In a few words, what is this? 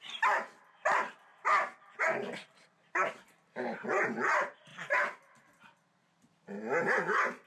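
dog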